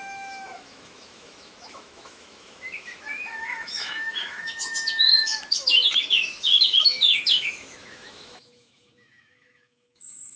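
Domestic chickens calling: one short pitched call at the start, then louder, busier squawking and clucking from about two and a half seconds in that cuts off suddenly near the end.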